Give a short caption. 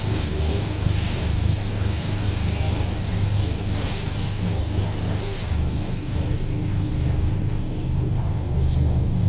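Motorboat running at speed.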